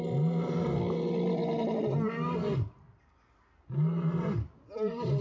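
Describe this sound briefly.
Lions roaring: a long run of deep, repeated short calls.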